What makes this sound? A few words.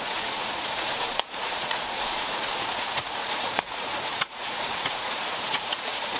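stream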